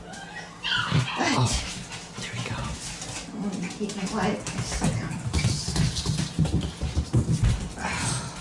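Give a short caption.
Shiba Inu puppy yipping and whining during play, in high, wavering bursts.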